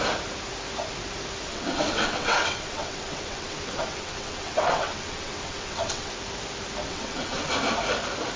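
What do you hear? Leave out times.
Knife cutting pieces of whiting fish on a cutting board.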